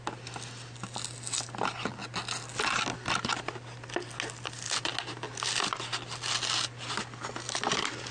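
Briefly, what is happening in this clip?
Plastic blister pack of a toy train being handled and opened.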